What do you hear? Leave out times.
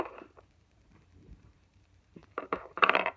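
Plastic animal figurines being handled and set down on a wooden shelf: a few short knocks and clatters.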